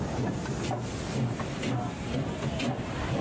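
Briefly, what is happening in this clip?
NSW C36 class steam locomotive 3642 hissing steam.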